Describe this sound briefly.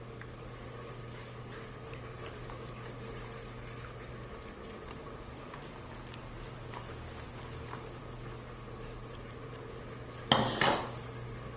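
A whisk stirring cornmeal into a thin batter in a plastic bowl: soft scraping and light ticks against the bowl over a steady low hum.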